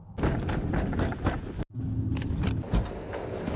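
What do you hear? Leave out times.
A faint low hum.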